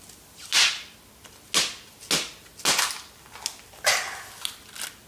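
Blue plastic Easter egg clicking and snapping as a child pries its two halves apart: a string of sharp plastic snaps, the loudest about half a second in, with several more over the next few seconds.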